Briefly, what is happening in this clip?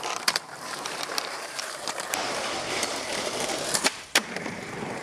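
Skateboard wheels rolling on concrete pavement, broken by sharp clacks of the board popping and landing several times.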